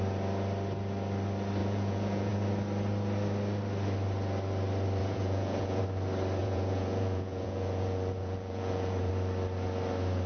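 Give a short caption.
Speedboat engine running steadily at speed while towing, a constant drone with the rush of water from its wake.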